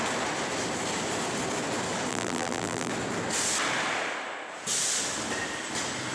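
Small combat robots driving and grinding against each other on a plywood arena floor: a loud, steady rattling clatter that dips briefly about four seconds in.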